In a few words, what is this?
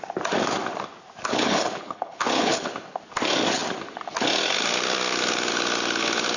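chainsaw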